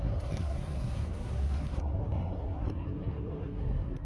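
Steady road and engine rumble inside a car cruising at highway speed, with a hiss of tyre and wind noise that drops away about halfway.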